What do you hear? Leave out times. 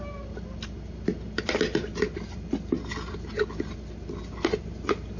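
A metal spoon scooping diced roasted green chilies out of their container.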